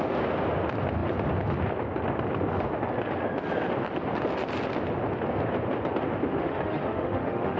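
Dense barrage of fireworks rockets and firecrackers going off all around, countless bangs and crackles merging into one continuous, steady din with no pause.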